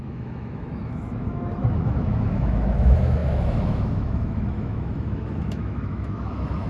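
A car driving past on the street, its noise swelling to a peak about halfway through and then fading away.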